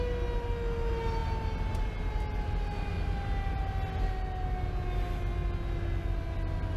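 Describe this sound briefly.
Federal Q2B mechanical siren on a fire engine, heard from inside the cab.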